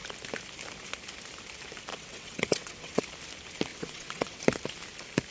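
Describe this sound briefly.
Steady rain, with single drops striking a hard surface in sharp, irregular ticks over a constant hiss.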